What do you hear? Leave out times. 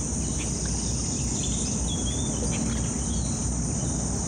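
Steady high chorus of insects, crickets, over a low steady rumble, with a few short knocks and splashes scattered through it.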